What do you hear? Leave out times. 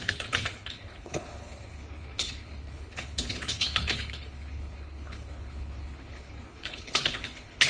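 Computer keyboard typing in short bursts of keystrokes with pauses between them.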